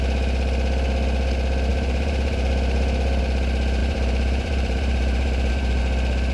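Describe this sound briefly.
Buggy engine idling steadily, a constant low drone with no revving.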